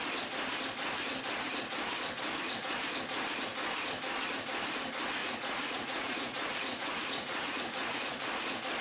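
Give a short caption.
Monotype composition caster running steadily, a fast, even mechanical clatter of its moving parts as it casts type.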